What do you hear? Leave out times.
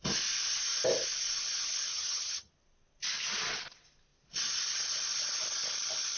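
Water rushing from a tap in several spells, turned on and off.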